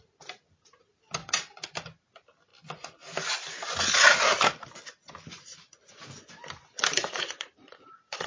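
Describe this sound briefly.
Irregular clicks, knocks and scrapes of hard metal and plastic parts being handled: a silverfish-type e-bike battery case being lifted and slid onto its aluminium mounting plate.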